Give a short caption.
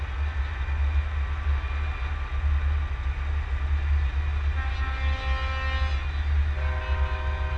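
Low, steady rumble of a Scania truck driving at parade speed, heard from a camera mounted on its cab roof.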